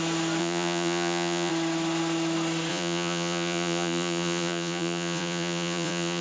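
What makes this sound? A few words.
orbital sander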